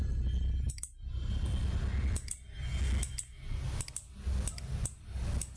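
Computer mouse clicking, about ten short sharp clicks spread through, over a loud low rumble that dips in and out several times.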